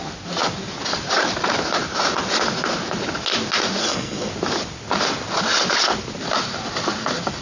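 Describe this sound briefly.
A sheet of paper being folded and creased by hand into a paper airplane.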